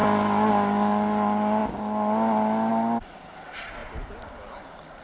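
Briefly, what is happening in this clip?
Rally cars passing one after another at full throttle on a snow stage, their engines revving hard with gear changes audible as pitch steps.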